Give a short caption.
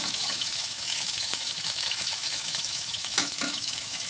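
Small whole bunog (goby) fish frying in oil in a non-stick wok, sizzling steadily, with a spatula stirring them now and then.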